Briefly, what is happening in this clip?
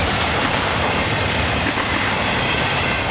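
A long intermodal freight train's container-laden well cars roll past close by, with a loud, steady noise of wheels on rails that does not let up.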